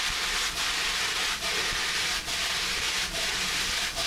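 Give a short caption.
Chopped cabbage sizzling in hot bacon fat in a skillet while the pan is tossed, the food sliding and landing in the fat. The sizzle is steady.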